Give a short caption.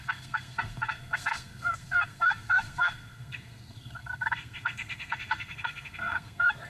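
Wild turkeys calling.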